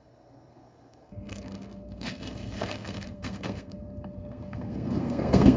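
Plastic zipper bag of chopped vegetables crinkling as it is pushed in among frozen packages in a freezer drawer, starting about a second in, with small knocks. Near the end the drawer slides shut with a loud thud.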